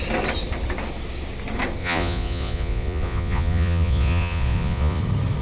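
A vehicle engine running low and steady, with a single sharp metallic clank about one and a half seconds in and a few light rattles.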